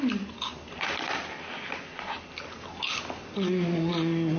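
Someone crunching and chewing sweet banana popcorn in short crisp bites, with the plastic snack bag rustling as a hand reaches into it. About three and a half seconds in, the eater starts a long, steady hum.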